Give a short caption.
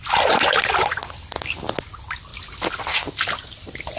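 Hands and legs working in shallow muddy water.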